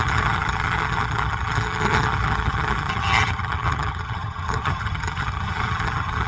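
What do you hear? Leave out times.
Racing kart engine running hard at track speed, heard from a camera mounted on the kart.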